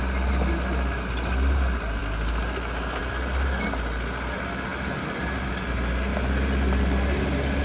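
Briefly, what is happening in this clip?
An old four-wheel-drive jeep's engine running as the loaded vehicle drives slowly over a rough dirt track, growing louder as it comes closer.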